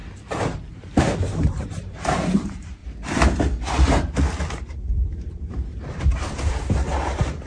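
Irregular scuffs and soft knocks of footsteps and movement in an empty room, with a low rumble through the second half.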